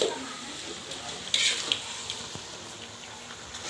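A metal spoon stirring and scraping chicken pieces in spice sauce in an aluminium wok, over a low sizzle of frying. Two louder scrapes come near the start and about one and a half seconds in.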